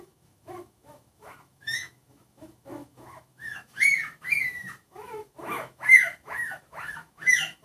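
Newborn puppy crying in a string of short, high, falling cries, two or three a second, faint at first and much louder from about four seconds in. It is protesting a cotton swab tickled between its toes, the tactile step of early neurological stimulation.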